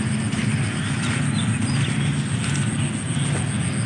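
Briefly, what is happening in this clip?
Outdoor ambience: a steady low rumble with faint, scattered bird chirps and a few light clicks.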